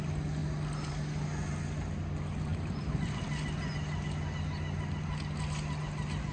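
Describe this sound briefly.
Steady low mechanical hum of a moored motor yacht's machinery running.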